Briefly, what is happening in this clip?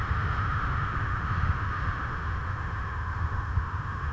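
Airflow rushing over the camera microphone of a paraglider in flight: steady low buffeting with a higher hiss that wavers slightly, and a few small knocks.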